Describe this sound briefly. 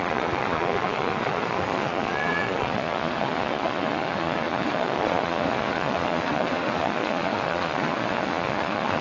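Fast-flowing river rushing over rapids: a steady, unbroken noise of turbulent water.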